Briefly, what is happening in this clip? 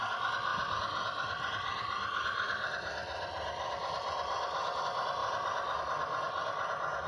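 HO scale model of a CN 2-6-0 steam locomotive running along the track, a steady mechanical hum with a rattling clatter.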